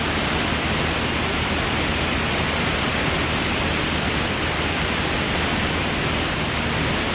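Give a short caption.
Van's RV-10 single-engine propeller aircraft in level flight: a steady, loud rush of airflow with a low, even drone from the engine and propeller underneath.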